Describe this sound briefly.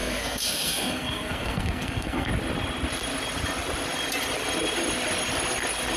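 An automatic honey filling and capping machine running with a steady mechanical hum. Short hisses like air being let out come several times.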